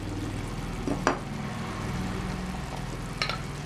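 Thick mushroom gravy simmering and sizzling in a pan on the stove, with two sharp clicks, one about a second in and one near the end.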